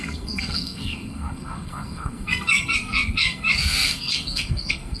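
A bird chirping: scattered calls, then a quick run of short repeated notes for about two seconds midway, over a steady low rumble.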